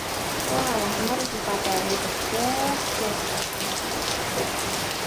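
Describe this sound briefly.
Steady rain falling: a dense, even hiss scattered with the sharp ticks of individual drops.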